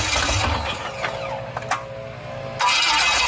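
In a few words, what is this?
V8 engine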